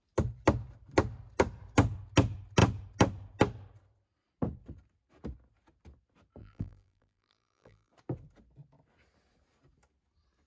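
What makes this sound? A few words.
wood knocking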